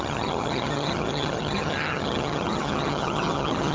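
Steady rush of breaking surf and wind on the microphone.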